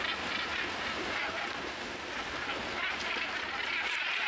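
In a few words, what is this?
gannet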